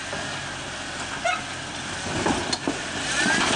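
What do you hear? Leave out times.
Jeep Cherokee XJ crawling up a boulder field: the engine rising and falling under load, with repeated knocks as the Jeep works over the rocks.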